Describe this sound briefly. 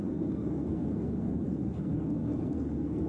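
Steady cabin noise of a Boeing 737-700 climbing after takeoff: its wing-mounted CFM56-7B turbofans and the airflow heard from a window seat over the wing, an even low rumble.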